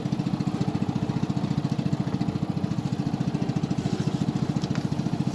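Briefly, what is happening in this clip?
Small engine running steadily with a fast, even beat.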